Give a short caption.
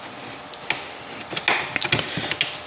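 Light metallic clicks and taps of steel transmission parts as the shift fork rods are fitted through the shift forks beside the gears in a Yamaha YZ125 two-stroke's aluminium crankcase half. A few separate clicks.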